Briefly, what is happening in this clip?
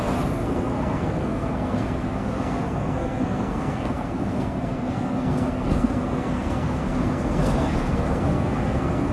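Double-decker bus under way, heard from the upper deck.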